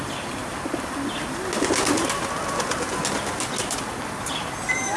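Pigeons cooing, with a run of sharp clicks near the middle.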